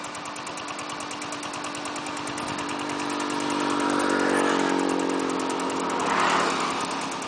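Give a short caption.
Landmaster two-wheel walking tractor's single-cylinder diesel engine running under load as it pulls a plough through the soil.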